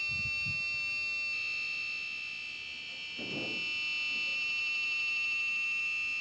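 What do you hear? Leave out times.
Piezo buzzer of an Arduino ultrasonic distance alarm giving a continuous high-pitched buzz that swells and fades slowly.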